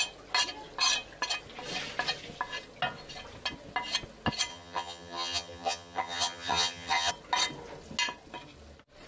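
A metal spoon scraping and tapping spice powders off a steel plate into an aluminium cooking pot: a quick, irregular run of sharp clinks and scrapes, with a short lull near the end.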